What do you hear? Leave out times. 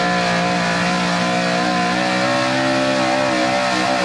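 The engine of a modified 4x4 Chevrolet pickup running flat out under load as it pulls a weight-transfer sled, its revs holding high and steady with a slight waver.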